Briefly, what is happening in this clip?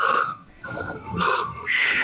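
A person breathing hard under exertion.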